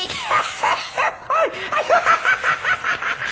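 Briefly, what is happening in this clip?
High-pitched, squeaky puppet-character laughter.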